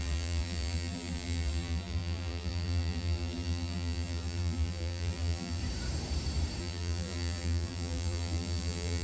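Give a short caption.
Freight train of covered hopper cars rolling past with a steady low rumble, the wheels squealing high-pitched on the curve.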